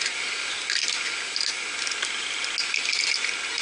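A Hatchimals CollEGGtibles toy egg shell being cracked and pulled apart by fingers: faint scattered clicks and crackles of the thin shell breaking.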